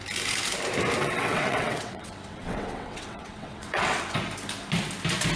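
A baking tray scraping as it is slid out along the oven rack, a rasp lasting about a second and a half. About three and a half seconds in comes a sharp knock, then a few lighter knocks as the tray with the cake in its metal baking ring is set down on the cooktop.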